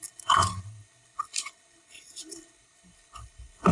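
Hands handling cardstock and a roll of tape on a cutting mat: a soft knock about half a second in, a tiny click, and a sharp tap just before the end, with quiet between.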